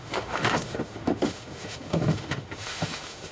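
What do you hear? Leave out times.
Scattered short knocks and clicks as a truck door is handled and someone moves about the cab.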